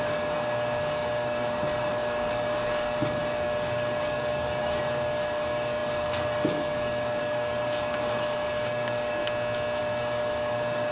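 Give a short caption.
Steady electrical hum with a high whine, with a few soft clicks and taps from paper being folded and written on with a marker.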